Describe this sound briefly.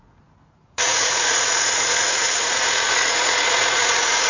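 Bench belt grinder running, with a cleaver's wooden handle scales being sanded against the moving belt: a steady sanding hiss over the machine's even hum.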